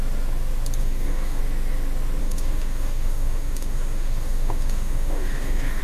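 Four faint, sharp clicks spread over several seconds, over a steady low electrical hum.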